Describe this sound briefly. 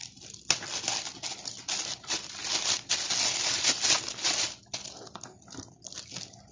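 Metallic foil gift wrap being crinkled and torn open by hand as a present is unwrapped.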